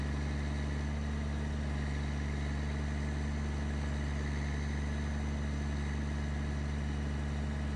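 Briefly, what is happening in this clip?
Kässbohrer Pistenbully 600W Polar snowcat's diesel engine heard at the exhaust, running at a steady, unchanging speed with a deep, even note.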